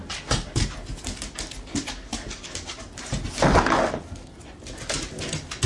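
Samoyed puppies play-fighting: small whimpering dog noises over quick scuffles and clicks of paws and claws on a tile floor, with a louder rough burst about three and a half seconds in.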